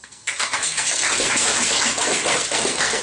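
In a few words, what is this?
applause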